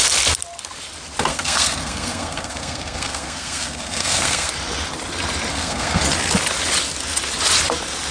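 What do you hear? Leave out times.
Mountain bike riding on a wet forest trail: steady wind noise on the handlebar-mounted camera over the rolling of the tyres.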